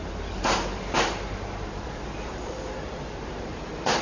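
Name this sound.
knocks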